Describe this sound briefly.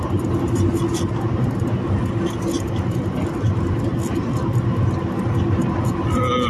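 Steady drone of a semi-truck's engine and tyres at freeway speed, heard from inside the cab.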